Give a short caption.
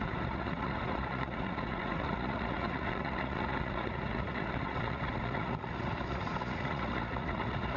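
Polaris RZR side-by-side driving steadily over a dirt and gravel track, heard from a camera on its bumper: engine running under way mixed with tyre and rolling noise.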